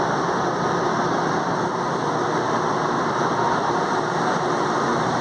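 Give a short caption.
CPTM electric commuter trains moving along a station platform: a steady, loud rumble of steel wheels on the rails and the running gear, with no pauses.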